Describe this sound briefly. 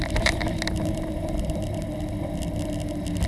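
Steady rumble and rattle of a bicycle towing a child trailer along a street.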